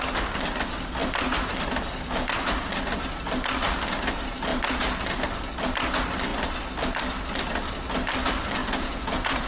Muzeum Fabryki Manufaktura, Łódź, Polska - Old weaving machine
The Museum of the Factory is a place where you can discover the history of textile factory founded by Izrael Poznański in mid 19th century. In the times of its past glory the factory produced million of metres of cotton material.
Łódź, Poland